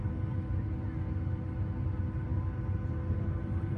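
Boeing 757-300 jet engines running steadily while the airliner taxis, heard inside the passenger cabin: a low rumble under a steady hum of several held tones.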